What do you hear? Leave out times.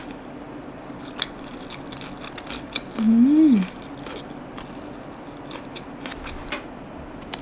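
Eating pepperoni pizza: scattered light crackles and clicks of the crisp crust and of handling.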